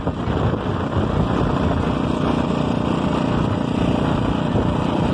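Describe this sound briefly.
Motorized bicycle's small engine running steadily under way, mixed with road and wind noise.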